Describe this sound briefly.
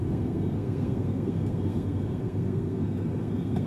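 Steady cabin drone of an ATR turboprop airliner in flight, heard from a window seat beside the engine: a low, even propeller hum over engine and airflow rush.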